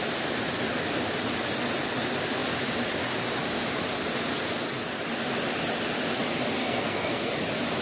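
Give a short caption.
Shallow rocky stream rushing steadily over stones: a constant, even noise of flowing water.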